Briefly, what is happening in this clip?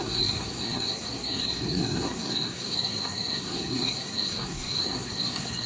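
Steady chorus of insects, a finely pulsing high buzz with a fainter higher band above it, over a low rustle.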